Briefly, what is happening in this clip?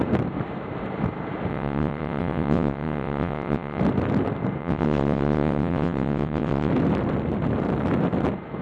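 Motorcycle engine running under way at road speed, heavily overlaid by wind buffeting on the microphone.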